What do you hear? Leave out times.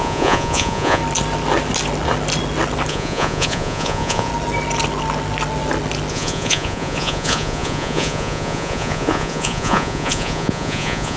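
Close-miked eating sounds: chewing and lip smacks as rice and curry are eaten by hand, with irregular sharp clicks and soft scrapes of fingers mixing rice on a steel plate. A steady low hum runs underneath.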